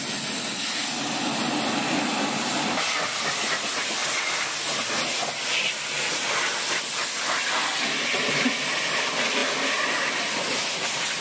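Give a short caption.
A pressure washer's high-pressure water jet hissing steadily as it sprays a car's bonnet, windscreen and the ground beside it.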